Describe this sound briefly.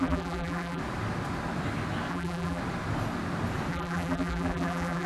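Steady running rumble of an MBTA Green Line light-rail car in the subway, heard from inside the car, with a faint hum beneath it.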